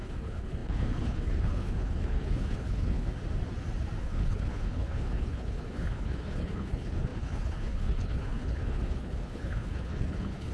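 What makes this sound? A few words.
outdoor ambience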